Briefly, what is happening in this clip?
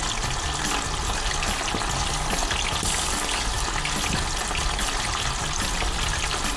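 Flour-coated chicken pieces deep-frying in hot oil in a saucepan, a steady bubbling sizzle as they are stirred with wooden chopsticks.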